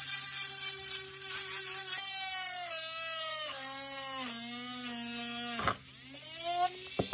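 Small electric power tool motor whining in a series of short runs, its pitch sagging and recovering as it is loaded. A quick run of sharp clicks about two thirds of the way through.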